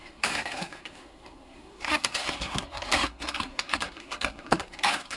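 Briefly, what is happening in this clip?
Irregular plastic clicks and clatter of TV remote controls being picked up, shuffled through in a pile and their buttons pressed.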